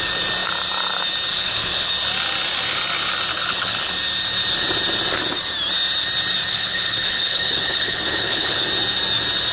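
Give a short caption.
Hilti cordless drill spinning a wire brush wheel against the painted cast-iron top of a gumball machine, scuffing off the paint's shine so new paint will adhere. It is a steady motor whine over the scratch of wire on metal.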